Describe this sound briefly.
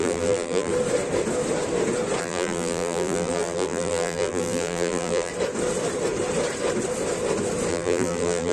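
A multihead weigher and packing machine running at full production, around 100 packs a minute. There is a dense, continuous clatter of snack pieces rattling through stainless steel hoppers and weigh-bucket gates, over a steady machine hum.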